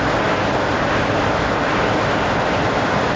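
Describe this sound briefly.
Boeing 747 flight deck at cruise: the steady, unbroken rush of airflow and cockpit noise.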